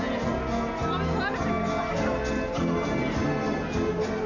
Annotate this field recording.
Into a main commercial street of Amsterdam, people playing an harmonium machine. A person seeing I'm recording is trying to destroy the sound waving his thingy, out of spice. The recording is damaged but I thought it was important to talk about it. It's relative to Amsterdam overtourism.